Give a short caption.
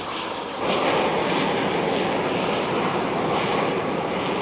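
Jet engines of a formation of Aermacchi MB-339 PAN trainers taking off and climbing away: a steady, loud rushing noise.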